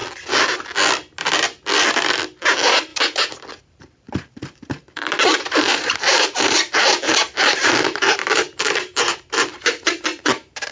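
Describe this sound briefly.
Hands rubbing and squeezing a filled rubber balloon.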